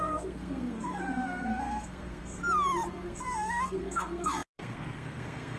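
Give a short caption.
Chow Chow puppy whining: a string of high, wavering whimpers that rise and fall, ending in a few quick falling yelps. It cuts off abruptly and a steady hiss follows.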